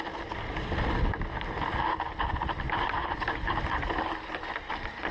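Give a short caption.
Canyon Grand Canyon CF SL 8.9 mountain bike ridden down a rough, stony singletrack, with constant rattling and knocking from the bike and tyres over the rocks, and wind buffeting the microphone in gusts.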